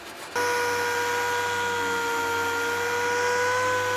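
Random orbital sander with a dust-extraction hose running on a new car bonnet, preparing it for wet-on-wet filler. It starts about half a second in and runs as a steady whine over a low hum and hiss.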